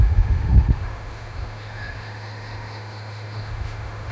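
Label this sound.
bird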